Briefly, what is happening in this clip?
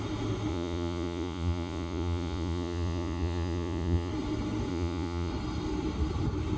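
Boeing 747-400 Dreamlifter's four Pratt & Whitney PW4062 turbofan engines running at taxi power.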